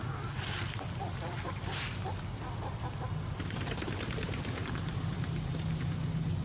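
A flock of chickens with wings flapping as they run, and a few faint clucks.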